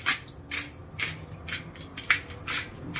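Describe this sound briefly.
Black pepper being dispensed over meat.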